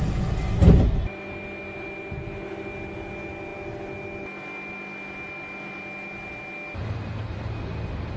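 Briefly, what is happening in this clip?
Shipboard machinery and the OSA-M twin-arm missile launcher's drives running with a steady high whine and low hum.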